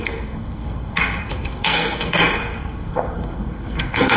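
Test leads with banana plugs being pulled from and pushed into the terminals of a demonstration DC machine: several sharp plastic-and-metal clicks a second or so apart, the loudest three in the middle, then a quick cluster of clicks near the end. The leads are being reconnected so that only the field electromagnets stay powered.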